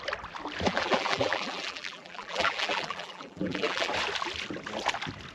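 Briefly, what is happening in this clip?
Water splashing and sloshing in repeated surges as a hooked fish thrashes at the surface close to the boat, with scattered sharp knocks and clicks.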